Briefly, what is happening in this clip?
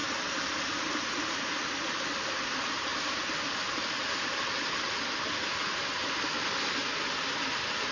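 Small mountain waterfall running with a modest winter flow, pouring down a rock cleft onto stones.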